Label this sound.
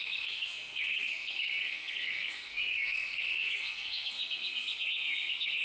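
birds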